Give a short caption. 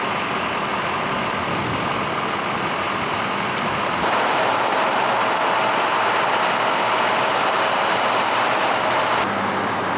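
Steady drone of running engines.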